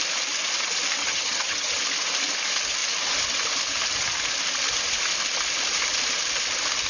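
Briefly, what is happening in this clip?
Water pouring over a small stone dam's spillway and splashing into the pool below: a steady rushing flow.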